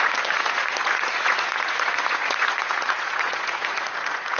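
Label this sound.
applause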